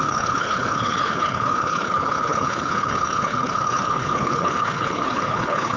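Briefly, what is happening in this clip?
OO gauge model diesel locomotive's DCC sound engine running steadily as it hauls a freight train towards a steep climb, over the background chatter of an exhibition hall.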